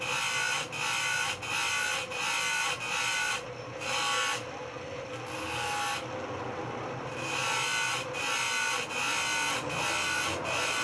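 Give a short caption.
Bench grinder cutting saw teeth into a metal blade.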